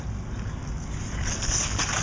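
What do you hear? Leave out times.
Leaves rustling and brushing close to the microphone, with low handling rumble, as they are pushed aside; irregular.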